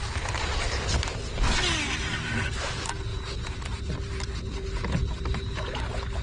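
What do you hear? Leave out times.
Electric trolling motor on a bass boat humming steadily.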